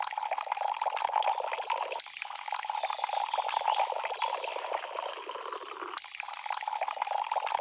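Water trickling and splashing down a small toy water slide into a shallow pool.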